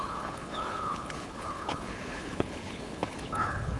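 Crows cawing: a run of short, arched calls repeating every half second or so. A few light ticks sound in between.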